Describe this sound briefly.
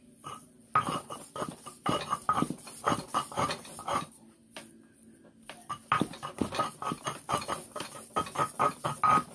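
Stone mano worked back and forth over a stone metate, grinding boiled plantains into dough.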